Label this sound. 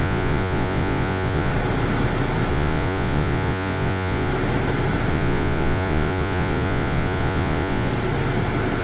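car blower fan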